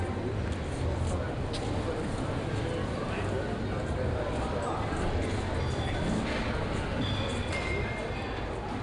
Kreuzberg, Markthalle Neun - closing hours
(binaural) most vendors packing their goods and closing the stands. the market getting slowly empty but still a bunch of people hanging around, having food, drinks, talking.
Berlin, Germany, 30 May